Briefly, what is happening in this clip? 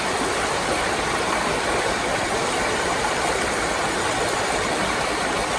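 Shallow stream running over rocks and pebbles.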